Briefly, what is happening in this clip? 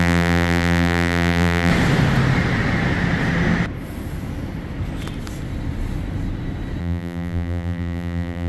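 Interior noise of a Toronto subway train, a TTC Toronto Rocket car: a steady running rumble with a low hum and a whine.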